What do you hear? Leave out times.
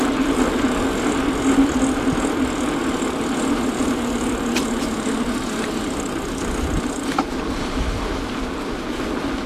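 Bicycle rolling along a city street.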